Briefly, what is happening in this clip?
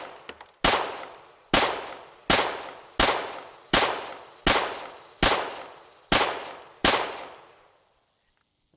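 Custom Glock 17 Gen 3 9mm pistol firing a magazine at a steady pace.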